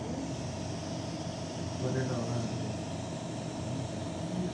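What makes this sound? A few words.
machine hum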